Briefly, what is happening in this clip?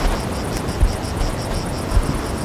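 Insects chirping in a rapid, even pulsing rhythm, faint and high-pitched.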